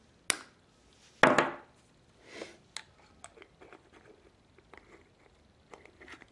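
Diagonal cutters snipping off a cotton swab tip with a sharp click about half a second in, followed by a louder knock and a few small taps and rustles as tools and a bottle are handled and set down on a tabletop.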